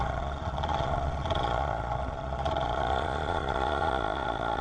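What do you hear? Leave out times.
1969 Honda SL90's small single-cylinder four-stroke engine running as the bike pulls away and rides along, with a steady engine note.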